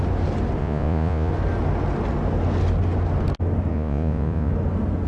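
Wind buffeting the microphone out on an open deck, over a steady low hum. The sound drops out briefly about three and a half seconds in.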